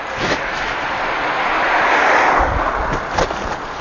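A car passing close by, its tyre and engine noise swelling to a peak a little past halfway and then fading. Two sharp knocks, one early and one near the end.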